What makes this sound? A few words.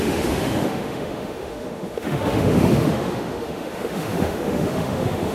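wind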